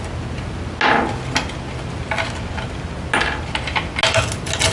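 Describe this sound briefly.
Hand tools working on bolts: a wrench and socket ratchet clinking and clacking against metal, with quick runs of ratchet clicks and scattered sharp knocks as metal parts are handled.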